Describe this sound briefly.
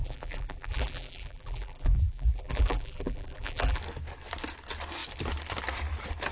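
Hands tearing open and crinkling the plastic wrapping of a box of trading-card packs.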